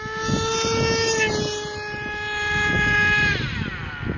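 HPI Savage X 4.6 RC monster truck's 4.6 cc two-stroke nitro engine running at high revs as the truck speeds past, a steady high whine over tyre noise that dips slightly in pitch about one and a half seconds in. Near the end the revs fall away quickly and the whine drops in pitch.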